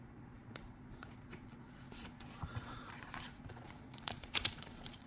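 Trading cards and thin plastic card sleeves being handled: soft rustling and light clicks as the cards are lined up and slid together into one sleeve, with a few sharper taps about four and a half seconds in.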